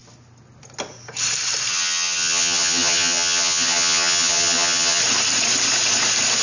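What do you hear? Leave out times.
Canned chickpeas emptied into a plastic colander in a sink, with a couple of sharp knocks from the can and a splash of liquid.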